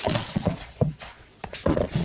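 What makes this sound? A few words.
packing peanuts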